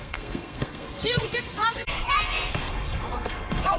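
Young players' high-pitched shouts and calls on a soccer field, mixed with a few sharp thuds of the ball being kicked.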